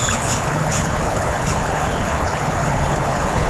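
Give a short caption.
Small terrier licking and lapping chicken broth from a bowl, a few faint wet clicks and squeaks over a quiet background.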